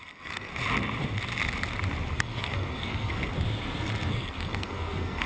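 Seawater breaking over the deck of an ocean racing yacht in heavy seas: a rush of water and spray that comes in suddenly about half a second in and keeps going, over a low rumble of wind on the microphone.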